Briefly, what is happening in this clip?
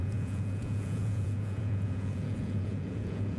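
Cabin noise of an E6 series Shinkansen running at speed: a steady low rumble with a faint high whine.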